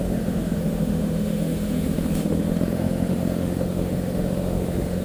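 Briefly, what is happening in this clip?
Vespa automatic scooter's single-cylinder engine running steadily under way.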